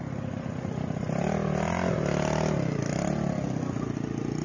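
Go-kart's Bajaj motorcycle engine revving as the kart pulls away, the pitch rising and falling a couple of times and loudest in the middle.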